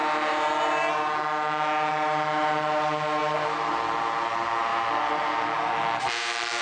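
Truck air horns blown in a long, held chord as a convoy of trucks passes close by. The chord shifts a couple of times, and near the end a different set of horn notes takes over.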